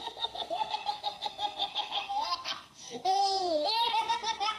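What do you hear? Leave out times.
A baby's belly laugh.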